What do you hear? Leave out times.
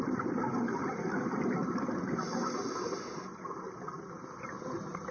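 Scuba diver's open-circuit regulator breathing underwater: a short high hiss on each inhalation and a longer rush of bubbles on each exhalation, about four breaths in a slow, even cycle.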